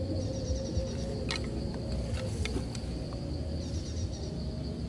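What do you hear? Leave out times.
Insects droning in one steady high tone.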